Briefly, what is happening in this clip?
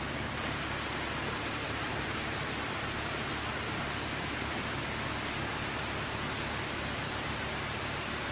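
Steady rush of a small waterfall spilling over a rock face.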